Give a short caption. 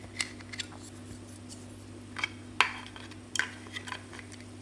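Irregular small clicks and taps of a drone's GPS antenna module and plastic shell being handled and fitted together, a few sharper clicks among them, over a steady low hum.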